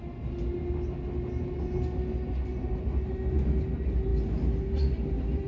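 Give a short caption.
Cabin sound of a LEW MXA electric suburban train (HÉV) under way.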